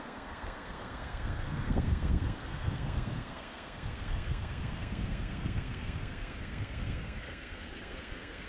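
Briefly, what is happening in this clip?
Shallow stream running and splashing over rocks and small cascades: a steady hiss of rushing water.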